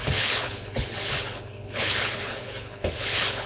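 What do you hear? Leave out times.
A hand squeezing and mixing wet, sticky puff-puff batter of flour, yeast and water in a plastic bowl.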